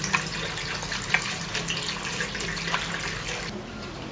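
Water running and splashing, with many small splashes, as hands scrub soap lather over a face.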